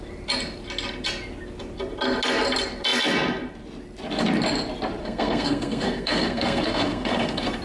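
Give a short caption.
Hand ratchet wrench clicking as it drives a lag bolt through a steel sliding-door track into the wall. There are a few scattered clicks first.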